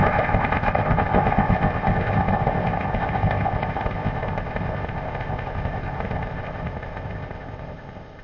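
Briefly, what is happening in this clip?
Align T-Rex 550E electric RC helicopter's rotor and brushless motor spinning down after landing, heard from its onboard camera.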